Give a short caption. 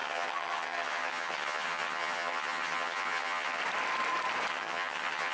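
Audience applauding steadily in a large hall.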